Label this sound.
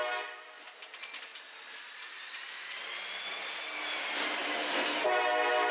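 train horn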